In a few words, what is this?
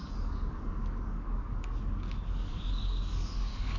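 bird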